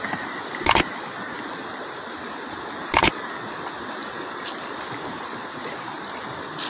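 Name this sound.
river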